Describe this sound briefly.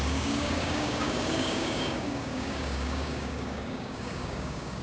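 Semi truck's diesel engine running and pulling, its pitch wavering up and down.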